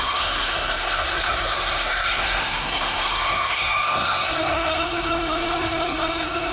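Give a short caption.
Electric drill motor driving a motorcycle's rear wheel through a chain.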